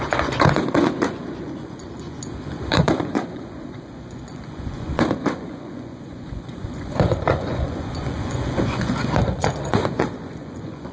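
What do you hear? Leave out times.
Aerial fireworks shells bursting.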